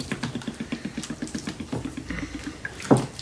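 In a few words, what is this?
detergent jug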